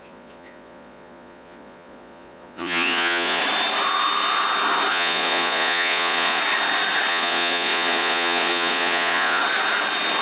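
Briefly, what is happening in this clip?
BioDrier BioLite 900-watt high-speed hand dryer, running with its heater off.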